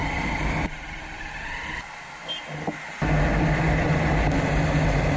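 Motorcycle engine running at a steady cruising speed with wind rushing past, in several short clips that cut abruptly from one to the next; it is loudest over the last couple of seconds.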